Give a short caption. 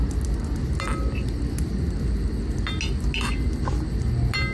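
Small metal spatula clinking and scraping against a miniature metal kadai while curry is stirred, in scattered sharp clinks over a steady low rumble.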